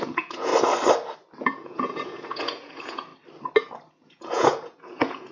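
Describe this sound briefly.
Close-up eating sounds: wet chewing and slurping of saucy braised chicken, with several louder wet bursts, and chopsticks and a spoon clicking against the dishes throughout.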